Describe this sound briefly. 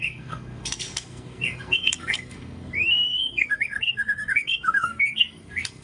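White-rumped shama (murai batu) singing a long run of rapid, varied phrases.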